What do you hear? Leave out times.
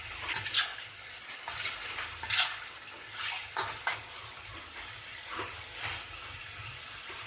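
Green peas deep-frying in hot oil in a wok, a steady faint sizzle.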